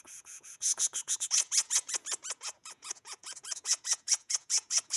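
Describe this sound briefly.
A person's breathless, unvoiced laughter.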